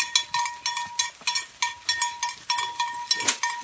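A bell on a reindeer's collar ringing over and over, several quick strikes a second, each leaving a short clear ring, as the animal moves its head while feeding. Two duller knocks come near the end.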